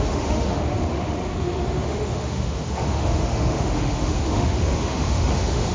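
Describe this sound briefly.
Izukyu 2100 series Royal Express carriages rolling slowly past as the train departs: a steady low rumble with no clear wheel clicks.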